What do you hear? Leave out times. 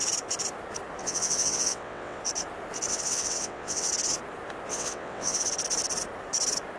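Saeshin electric nail drill (e-file) set to about 9000 RPM, its fine bit grinding cured gel away from beside rhinestones on a fingernail.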